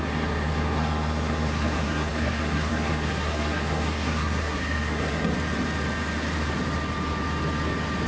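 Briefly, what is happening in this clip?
A farm vehicle's engine running steadily as it drives along with a spin spreader.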